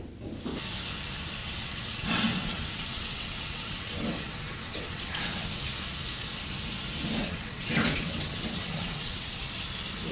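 Tap water running steadily from a chrome mixer tap into a bathroom sink, starting about a second in, with a few brief louder splashes as water is thrown on the face.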